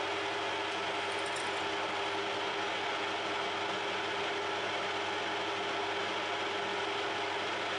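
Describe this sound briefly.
Metal lathe running with a steady motor and gear whine.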